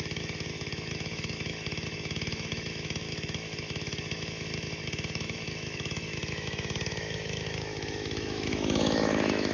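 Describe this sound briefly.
Ported Dolmar 116si two-stroke chainsaw with a 25-inch bar.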